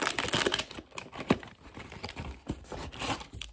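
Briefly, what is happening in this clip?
Cardboard hanger boxes of baseball cards being torn open, and the wrapped card packs inside crinkling as they are pulled out and handled.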